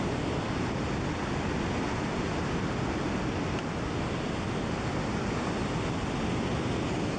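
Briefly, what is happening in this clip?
Baspa River in full flow, fast whitewater rushing over rocks in a steady, loud, unbroken wash of noise.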